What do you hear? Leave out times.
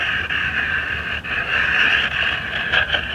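Thick charcoal pencil scratching across a rough, gessoed journal page in quick strokes.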